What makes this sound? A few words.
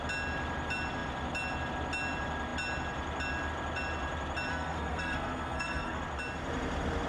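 locomotive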